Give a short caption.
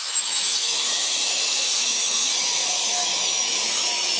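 Holytek D405M Plus sliding-table panel saw cutting a wooden board with its blade tilted to 45 degrees.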